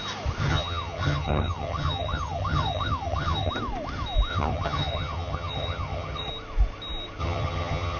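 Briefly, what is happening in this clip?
Emergency vehicle siren in fast yelp mode.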